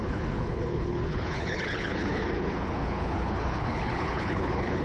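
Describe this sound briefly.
Go-kart engine running steadily at speed.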